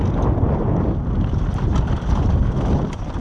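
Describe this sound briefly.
Downhill mountain bike running fast down a dirt trail.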